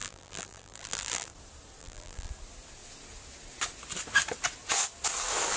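Whole coconuts being handled and set down on a pile: scattered knocks and short rustling scrapes of the husks, busier in the second half.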